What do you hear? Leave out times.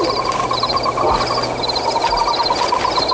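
Night-time pond and woodland ambience: frogs and insects trilling and chirping steadily, with an owl hooting now and then.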